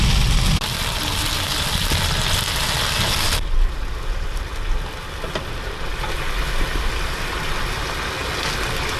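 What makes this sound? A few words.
stir-frying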